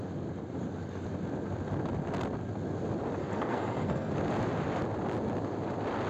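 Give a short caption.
Wind buffeting the phone's microphone on a moving motorbike.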